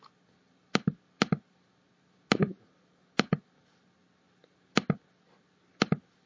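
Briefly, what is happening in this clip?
Computer mouse clicking.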